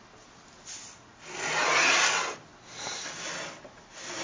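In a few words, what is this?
transducer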